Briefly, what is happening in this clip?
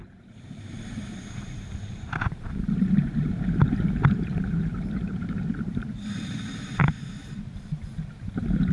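Scuba regulator breathing, heard underwater: short hissing inhalations through the demand valve alternate with gurgling bursts of exhaled bubbles, in a slow breathing cycle.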